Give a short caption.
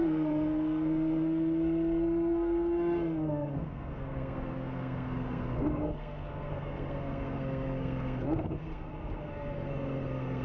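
Ferrari 812 GTS's naturally aspirated V12 pulling hard through the gears. The engine note climbs steadily in each gear and falls sharply at each upshift. Later there are quick blips, with the pitch jumping up briefly on downshifts.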